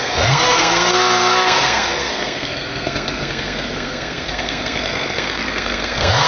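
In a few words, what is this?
chainsaw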